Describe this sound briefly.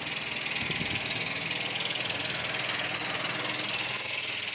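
An engine running steadily.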